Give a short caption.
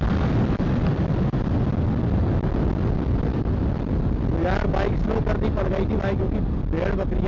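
Heavy wind rushing over the microphone on a Yamaha R15 V3 at about 120 km/h.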